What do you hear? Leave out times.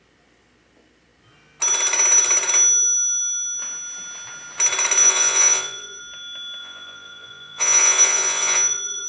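Rotary desk telephone ringing with a bell.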